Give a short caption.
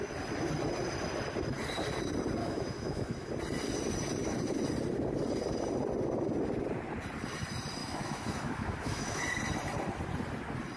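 Passenger train running over the tracks and points, its wheels squealing in thin, steady high tones that come and go over the rumble of wheels on rail.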